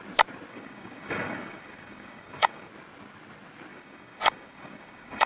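Computer mouse clicking: four single clicks, spaced one to two seconds apart, against near silence.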